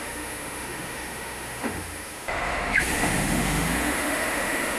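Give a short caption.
Wood-Mizer LT35HD bandsaw sawmill running steadily, its engine-driven band blade sawing a pine log lengthwise.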